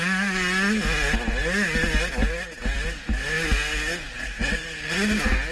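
Dirt bike engine being ridden hard, revving up and falling off several times, its pitch climbing and dropping as the throttle opens and closes.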